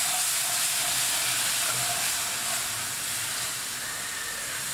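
Milk poured into a hot pan of oil-and-flour roux, hissing steadily as it hits the hot pan while it is stirred in to make a white sauce.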